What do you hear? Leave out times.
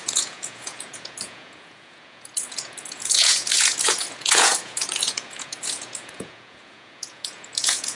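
Baseball card pack wrappers crinkling as packs are opened and the cards handled, in four clusters of sharp crackly bursts with short pauses between.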